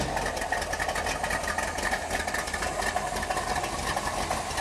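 A car engine idling, a steady, fast, even mechanical clatter.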